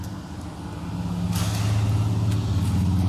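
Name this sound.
engine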